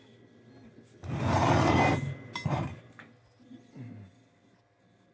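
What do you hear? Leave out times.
A cast aluminium part rubbed and scraped on a wooden workbench as it is handled and set down.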